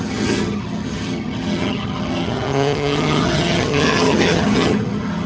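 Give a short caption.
Drift car sliding through a corner, its engine revs rising and falling under the throttle, with tyre screech. It gets louder as it comes closer.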